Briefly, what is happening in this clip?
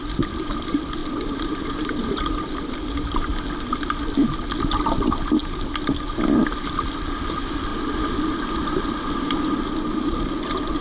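Low, steady rush and gurgle of water picked up by a camera held underwater, with scattered faint clicks.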